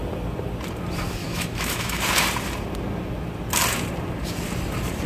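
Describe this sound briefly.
Hurricane-force wind and driving rain, with the wind buffeting the microphone as a steady low rumble.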